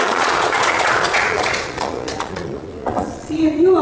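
Congregation applauding by hand; the applause dies down over the first two seconds to a few scattered single claps.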